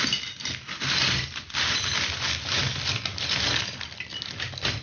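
Broken floor tile shards clattering and scraping as they are scooped up with a drywall blade into an old paint-roller tray used as a dustpan: a dense, continuous rattle of tile pieces.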